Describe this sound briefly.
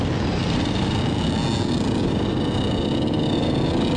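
Yamaha YZ125 two-stroke dirt bike engine running as it is ridden, mixed with quads and other dirt bikes running close by. It is a steady, loud engine noise with a wavering high whine.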